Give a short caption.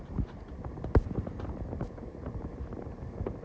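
A car driving, heard from inside.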